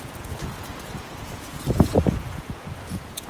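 Footsteps of a person walking on outdoor ground, with rustling from the hand-held phone. A short louder cluster of sounds comes about halfway through.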